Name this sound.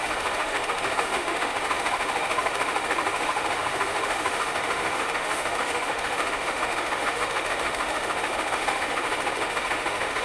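sewing machine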